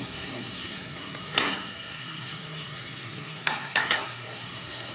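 Pork belly and bacon sizzling on a round samgyeopsal grill pan over a portable gas stove: a steady frying hiss. A few short knocks of chopsticks against the pan come about one and a half seconds in and twice around four seconds.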